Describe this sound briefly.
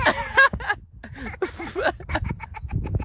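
A baby and a man laughing together in hearty bursts.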